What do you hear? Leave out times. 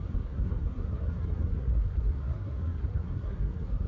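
Steady low rumble of a car's road and engine noise heard from inside the cabin while driving.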